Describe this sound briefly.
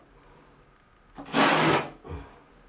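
Steel quarter-inch notched trowel scraping and spreading thin-set cement across a shower floor in repeated strokes.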